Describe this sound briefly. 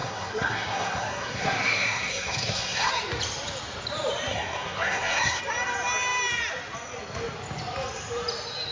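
Basketball bouncing on a hardwood gym floor during a game, with players' and spectators' voices echoing in the large hall.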